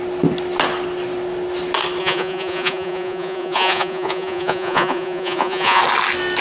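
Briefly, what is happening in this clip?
Hands handling a brass carriage clock movement and small tools on a workbench: scattered sharp metallic clicks, taps and knocks.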